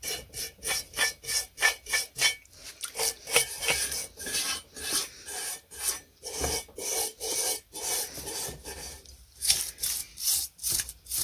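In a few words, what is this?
scrubbing brush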